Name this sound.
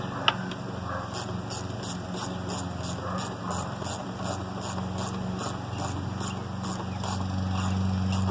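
ratchet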